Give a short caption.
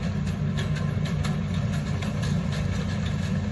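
Hitachi ZX210F amphibious excavator's diesel engine running steadily as the machine moves through the water on its pontoons, with a fast clatter over the low drone.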